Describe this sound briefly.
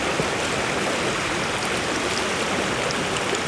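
Creek water flowing, a steady even rush.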